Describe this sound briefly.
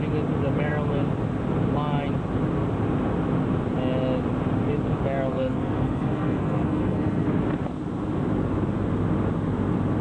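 Steady drone inside a moving car's cabin: engine and road noise, with air rushing from an air-conditioning vent right beside the microphone.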